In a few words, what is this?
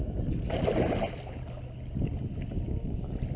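wind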